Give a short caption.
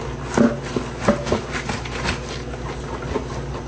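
Canister of Comet powder cleanser shaken and tapped by gloved hands to sprinkle powder onto sponges: a string of irregular taps and knocks.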